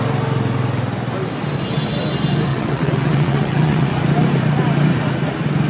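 Street ambience at a roadside stall: road traffic running past, with indistinct voices of people talking from about two seconds in.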